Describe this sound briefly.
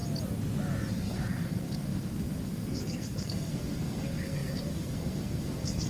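Calls of several wetland birds.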